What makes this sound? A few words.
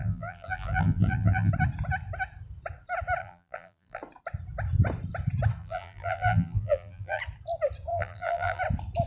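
quail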